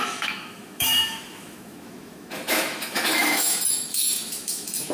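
Kitchen clatter: a sharp glass clink with a short ring about a second in, as a glass bottle is set down on the counter. This is followed by a run of light, irregular knocks and clinks.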